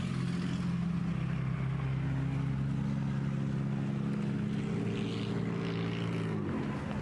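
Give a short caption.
Pickup truck engine revved while standing still.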